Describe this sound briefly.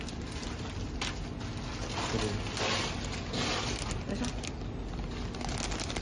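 Clear plastic packing film crinkling and rustling as it is threaded by hand through a packing machine's rollers, with scattered light clicks and knocks from the rollers and frame.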